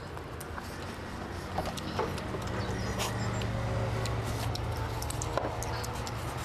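A steady low engine-like hum that swells in the middle and eases off near the end, with a few scattered light clicks and knocks of tableware and drinking.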